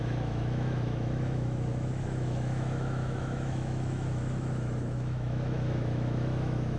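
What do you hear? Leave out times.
Single-cylinder four-stroke ATV engine running steadily at trail-riding speed, with tyre and chassis noise on a dirt trail.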